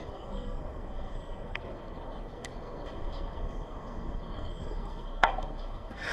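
Outdoor ambience with faint high bird chirps, a single sharp knock about five and a half seconds in, and a short rustling clatter near the end as a hand picks green plums from a bowl.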